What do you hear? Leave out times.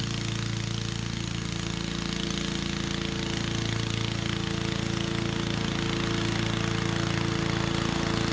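Honda HRC216 commercial walk-behind mower's single-cylinder four-stroke engine running steadily while cutting grass, growing louder as the mower comes up close.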